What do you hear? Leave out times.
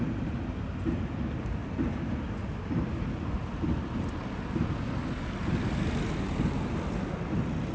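Street traffic at a roundabout: engines and tyres over a steady low rumble.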